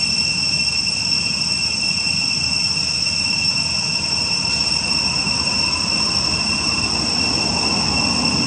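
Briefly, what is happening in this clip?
Steady high-pitched insect drone, one unbroken tone with a fainter overtone above it, over a low background rumble.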